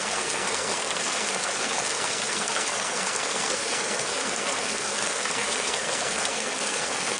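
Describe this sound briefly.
Shallow mountain stream running over rocks: a steady, even rush of flowing water.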